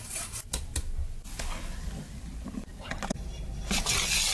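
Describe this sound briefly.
Utensils handled against a stainless steel mixing bowl and flour sieve, giving a few sharp metallic clicks.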